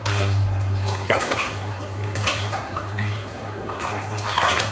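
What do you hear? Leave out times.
Hot-spring bath water trickling and splashing, in irregular strokes, over a steady low hum.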